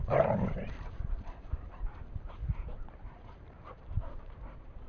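Two dogs play-chasing: one gives a short, rough, noisy vocal sound in the first second, then panting and scuffling follow.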